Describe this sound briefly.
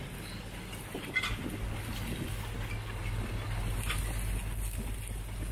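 John Deere four-wheel-drive tractor's diesel engine running steadily under load as it pulls a disc through crop stubble.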